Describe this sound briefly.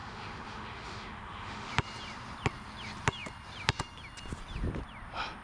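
A Molten BG3800 basketball bouncing on an outdoor court.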